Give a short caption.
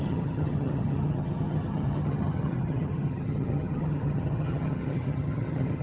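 Car driving on the road, heard from inside the cabin: a steady low rumble of engine and tyre noise.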